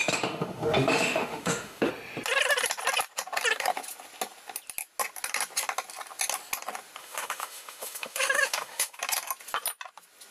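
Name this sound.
tire irons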